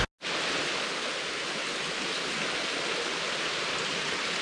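Steady rush of a shallow river running over stones, an even hiss with no other events, after a brief dropout near the start.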